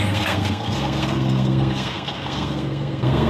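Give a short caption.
Tatra off-road trucks' diesel engines labouring and revving as they climb and churn through mud and dirt, the engine pitch rising and falling with the throttle. The engine sound changes abruptly several times.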